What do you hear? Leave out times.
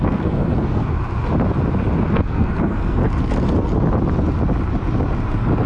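Steady wind rush buffeting a GoPro's microphone on a moving electric scooter, with a low rumble of road noise under it.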